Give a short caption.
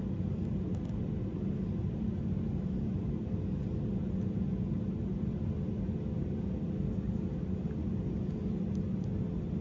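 Airbus A320neo engines at low taxi thrust heard inside the cabin over the wing: a steady drone with a low hum and a higher hum tone, unchanging in level, with a few faint clicks.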